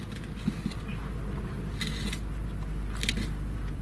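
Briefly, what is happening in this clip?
A gloved hand handling a metal flower pot and its plant: a few faint clicks and brief brushing sounds.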